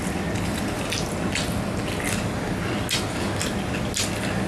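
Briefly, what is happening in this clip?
Eating rice by hand from a stainless steel plate: fingers mixing and squeezing rice with fried egg and onion, with a few scattered short, sharp clicks.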